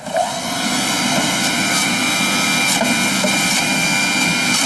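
Electric juicer motor starts about a third of a second in and runs with a steady whine, while beetroot and horseradish pieces are pushed down its chute, with a few sharp knocks along the way.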